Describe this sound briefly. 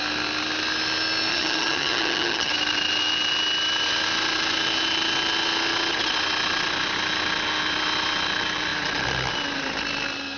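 Radical SR3 race car's motorcycle-derived four-cylinder engine at high revs, heard from the open cockpit with a rush of wind. Its pitch climbs slowly and drops back several times with gear changes.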